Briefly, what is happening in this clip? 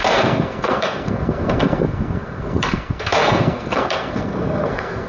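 Skateboard on concrete: wheels rolling, broken by a run of sharp clacks as the board is popped and slapped down on and off a ledge.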